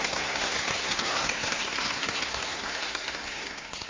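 Large audience applauding, the dense clapping thinning out and fading near the end.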